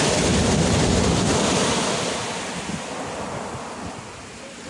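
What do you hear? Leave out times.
Waves breaking on a shingle beach.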